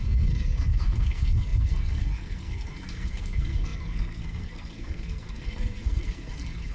Salkeld Rd, Langwathby, Penrith, UK - Water Running through Drain, Crows in the Background
A short recording of water running through an underground drain in Langwathby after heavy rainfall. Recorded using the internal microphones of the Zoom h1. The sound of voices and crows can also be heard.
England, United Kingdom